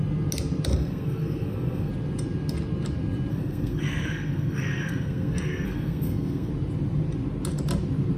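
A crow caws three times in a row, each caw about half a second long, over a steady low background hum. A few light clicks come about half a second in and again near the end.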